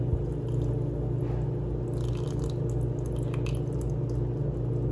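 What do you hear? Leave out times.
Milk tea poured through a stainless mesh tea strainer into a cup.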